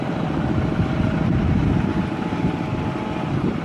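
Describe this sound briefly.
Two CC201 diesel-electric locomotives at the head of a fuel tank-car train, approaching from a distance: a low, fluttering engine rumble that grows steadily louder.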